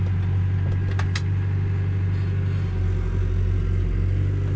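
Tractor engine running steadily, heard from inside the cab, while its hydraulics tip a trailer load; two sharp clicks a little over a second in.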